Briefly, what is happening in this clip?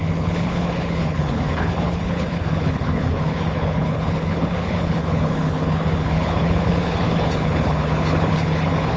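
Caterpillar 375 excavator's diesel engine running steadily under load as it works rock.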